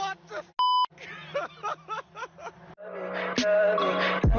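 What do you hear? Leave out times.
Several race car engines passing at speed, their notes sliding up and down and overlapping as the cars go by. After a cut, a steadier engine drone follows.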